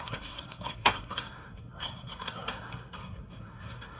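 Paper banknotes being handled and set into a clear plastic cash-sorting tray: soft paper rustling with scattered light clicks and taps, the sharpest about a second in.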